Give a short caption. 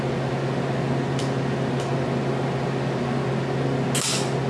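Gas-shielded MIG welding arc crackling steadily as a weld bead is run on a steel mounting tab.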